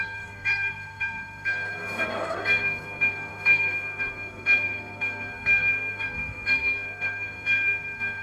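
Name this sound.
crossing bell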